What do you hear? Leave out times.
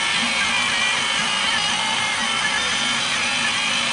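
RepRap 3D printer with a three-way colour-blending extruder running mid-print: a steady mechanical whir with faint whining tones from its stepper motors and fans.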